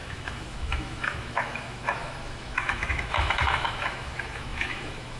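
Computer keyboard keys clicking in scattered presses, with a quick run of keystrokes about three seconds in.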